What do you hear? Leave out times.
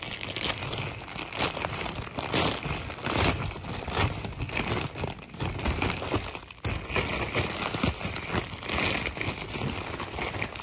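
Plastic poly mailer crinkling and rustling as it is torn open and handled, in irregular crackles.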